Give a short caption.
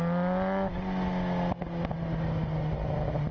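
Suzuki GSX-R600 inline-four engine through a short aftermarket exhaust under way, revving up and shifting up several times, its pitch climbing and dropping sharply at each shift.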